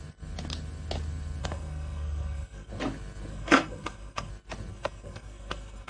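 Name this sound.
footsteps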